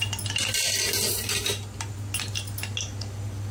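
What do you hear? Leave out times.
Metal spoon clinking against a nonstick kadhai.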